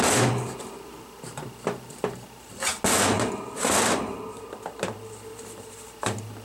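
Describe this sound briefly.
Aluminium hydraulic pump housing handled on a metal workbench.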